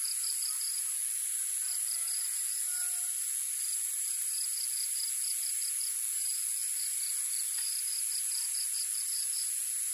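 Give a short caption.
Insect chorus, crickets among them.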